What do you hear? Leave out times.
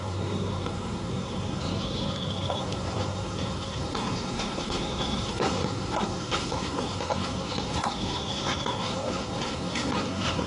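Tennis ball struck by rackets during a rally.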